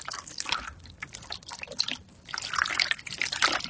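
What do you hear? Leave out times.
Milk poured from a jug over a strawberry sponge cake in a glass dish, splashing and dripping.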